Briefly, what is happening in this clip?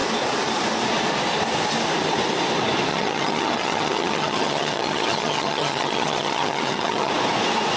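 Steady running noise of food-processing machinery on a surimi crab-stick production line: an even, unbroken hiss-like drone with a faint steady hum in it.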